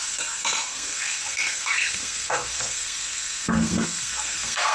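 Chopped onion sizzling and frying in hot oil in an aluminium pan, with a metal spoon clicking and scraping against the pan as it is stirred. There is a brief louder thump about three and a half seconds in.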